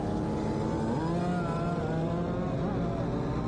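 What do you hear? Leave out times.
A pack of mopeds and small motorcycles running at low speed, one small engine close by and loud with many others around it; several times an engine's pitch rises and falls as a bike revs or passes.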